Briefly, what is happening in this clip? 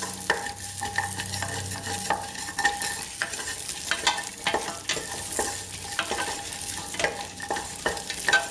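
Okra, shallots and ginger sizzling in oil in a stainless steel pan while a spatula stirs them, scraping and clicking against the pan many times. They are being sautéed until the okra's sticky slime cooks off.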